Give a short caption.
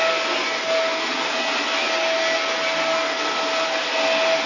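Dyson DC24 upright vacuum cleaner running steadily while pushed over carpet: a constant rush of air with a steady whine from the motor.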